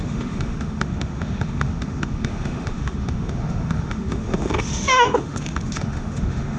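Tabby-and-white stray cat giving one short, wavering, pigeon-like call about four and a half seconds in, its response to being patted quickly on the rump. Quick, even pats of a hand on its back sound as soft taps throughout, about four a second.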